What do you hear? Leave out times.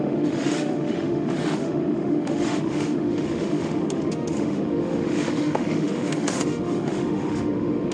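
A cardboard parcel being handled and cut open: scattered scrapes, rustles and clicks over a steady hum.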